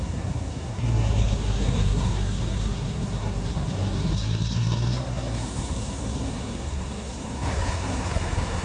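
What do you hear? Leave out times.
Forklift engine running, its sound changing abruptly several times.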